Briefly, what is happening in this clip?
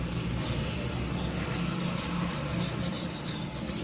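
A knife blade scraping and sawing at the joint of a slaughtered pig's foot, working through skin and tendon to take the trotter off.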